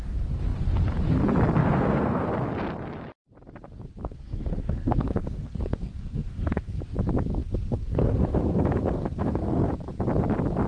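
Wind buffeting the camera's microphone in uneven gusts. The sound cuts out completely for a moment about three seconds in, then the buffeting resumes.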